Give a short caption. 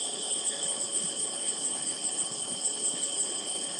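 Late-summer marsh insect chorus: a steady, high, pulsing trill that continues without a break, with fainter steady trills lower in pitch beneath it.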